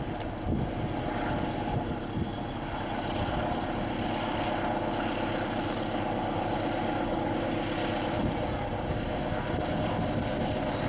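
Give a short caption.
Diesel locomotive hauling double-deck passenger coaches approaching and passing.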